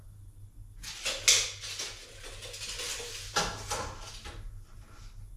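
Trim board being handled on a miter saw table: a scraping, rattling stretch of about three seconds with two sharp knocks, the louder one early on.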